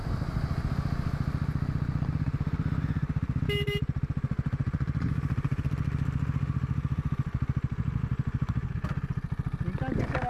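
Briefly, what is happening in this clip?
Bajaj Pulsar NS400Z's 373cc single-cylinder engine heard from the saddle as the bike slows down from its top speed.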